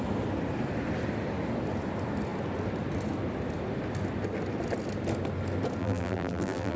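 Loud, steady traffic noise of a busy city street.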